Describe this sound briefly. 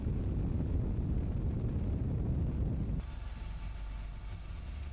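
Cabin noise of a Zeppelin NT airship in flight: the steady drone of its 200-horsepower propeller engines and rushing air.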